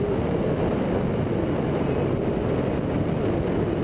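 Steady rush of wind over the microphone of a camera mounted on a hang glider's wing in flight, with a faint wavering hum underneath.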